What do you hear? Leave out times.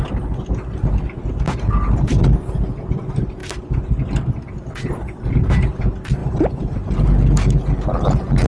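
Car driving on an unpaved dirt road, heard from inside the cabin: a steady low rumble of engine and tyres, with many small knocks and rattles along the way.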